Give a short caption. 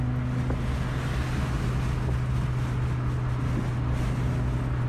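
Honda Civic EG's four-cylinder engine heard from inside the cabin while driving.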